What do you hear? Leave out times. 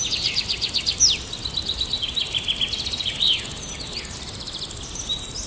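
Several songbirds singing.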